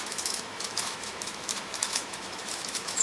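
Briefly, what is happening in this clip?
5x5 Rubik's cube being turned rapidly by hand.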